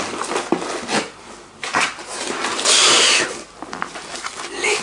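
Pages of a thick paperback book being handled and riffled, with small paper rustles and taps and one loud, fast riffle of pages about three seconds in.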